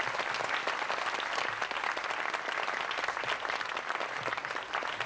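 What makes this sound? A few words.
applause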